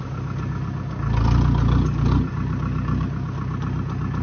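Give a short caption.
A vehicle engine running steadily.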